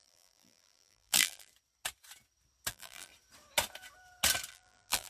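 A run of sharp wooden cracks and knocks, about seven, irregularly spaced and starting about a second in, the first the loudest: wood or bamboo being chopped or snapped. Before them a faint steady high insect buzz.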